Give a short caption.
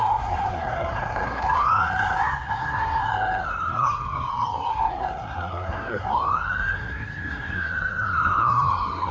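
Emergency siren sounding a slow wail: each cycle rises quickly.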